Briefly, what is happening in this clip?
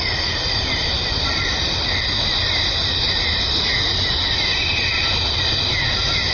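Outdoor ambience of insects chirping in a fast, even rhythm over a steady hiss and a low rumble.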